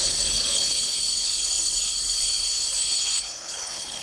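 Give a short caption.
Small cordless angle grinder with a cut-off wheel cutting through a ski pole, a loud steady high whine.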